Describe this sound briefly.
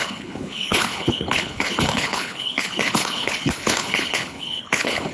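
Fireworks going off: a dense, irregular string of sharp bangs and crackles, some louder pops standing out among many smaller ones.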